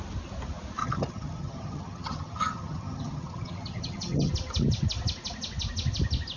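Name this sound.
bird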